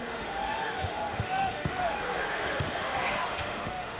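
Basketball dribbled on a hardwood arena floor, about two bounces a second, over a murmur of crowd voices.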